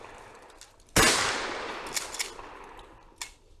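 A single shotgun shot about a second in, its echo dying away over about two seconds, followed by a few light clicks.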